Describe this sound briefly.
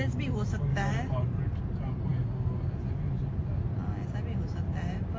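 Steady road and engine rumble inside a moving car's cabin.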